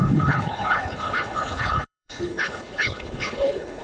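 Geese honking in short, repeated calls, with a brief silent gap about two seconds in and a low rumble in the first second or so.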